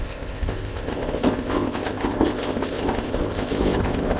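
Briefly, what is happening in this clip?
Electric mountain bike riding over rough ground: many small clicks and rattles over a steady low hum.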